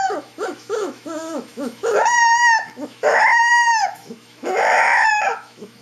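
Siberian husky puppy howling: a quick string of short rising and falling yips, then two long arched howls and a rougher, hoarser one.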